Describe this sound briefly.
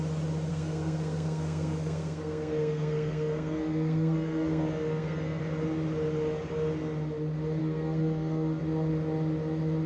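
Random orbital sander running on a walnut veneer surface, together with the dust extractor drawing through its hose.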